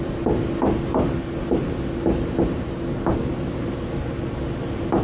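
Marker writing on a whiteboard: short, light taps and strokes as each character is put down, about a dozen, irregularly spaced, bunching again near the end. A faint steady hum lies underneath.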